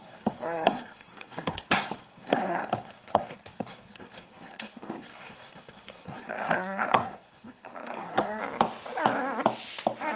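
Vizsla puppies about two weeks old squeaking and whining in short wavering cries while they suckle at their dam, over many quick wet clicks of suckling.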